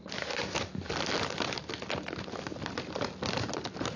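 A Ruffles potato chip bag crinkling as it is picked up and tipped to pour out chips, a dense, irregular crackle that starts about a third of a second in and keeps on.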